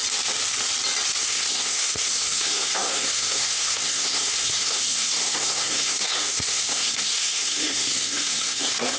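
Sliced onions and green chillies sizzling in hot oil in a kadhai, with a metal spatula scraping and stirring them at irregular moments.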